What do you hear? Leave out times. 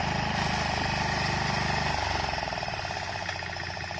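Small engine of a walk-behind crop reaper running steadily under load as it cuts standing paddy.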